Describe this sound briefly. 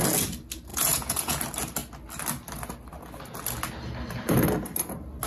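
Plastic ballpoint pens and small desk items clicking and clattering as they are gathered up and put into a pencil case, with some rustling.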